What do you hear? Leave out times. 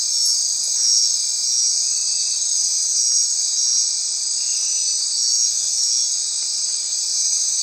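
Dense chorus of night insects in a tropical rainforest: a steady high trilling and buzzing with a fast pulsing beat.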